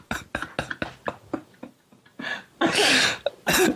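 Men laughing uncontrollably: rapid breathy pulses of laughter that trail off over about two seconds, then a loud breathy gasp and a few coughing bursts near the end.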